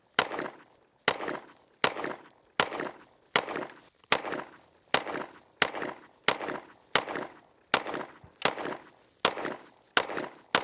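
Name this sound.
pistol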